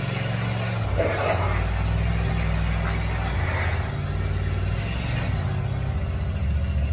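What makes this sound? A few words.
UTV engine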